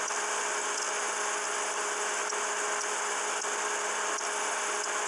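Steady, faint hiss of an open microphone, with about eight faint, sharp computer-mouse clicks scattered through it.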